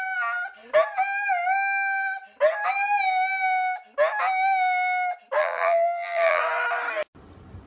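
A husky howling in a string of drawn-out calls, one about every second and a half. Each starts with a quick upward swoop and then holds a fairly steady pitch. The last howl breaks into a rough, hoarse sound and cuts off suddenly about seven seconds in.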